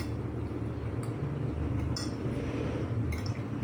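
Spoon and fork clinking and scraping against a ceramic plate of rice while eating: four sharp clinks about a second apart, the loudest about two seconds in, over a steady low hum.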